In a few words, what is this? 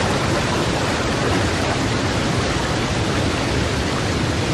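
water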